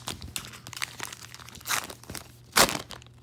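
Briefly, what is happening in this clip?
Wrapper of a trading-card pack being torn open and crinkled by hand: a string of short crackles.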